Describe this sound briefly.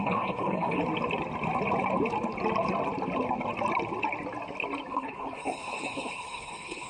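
Scuba diver's regulator breathing underwater: a short hiss on each inhale.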